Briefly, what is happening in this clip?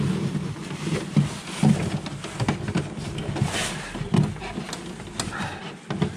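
Bundles of electrical wires rustling and scraping as they are handled and sorted inside a distribution board, with many scattered sharp clicks and knocks.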